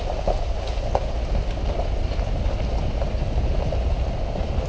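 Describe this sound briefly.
Truck rolling slowly along a rough dirt track, heard from inside the cab.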